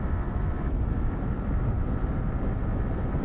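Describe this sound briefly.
Yamaha R15 V3's 155 cc single-cylinder engine running steadily at highway cruising speed, about 80 to 97 km/h, mixed with wind rush over the rider's microphone.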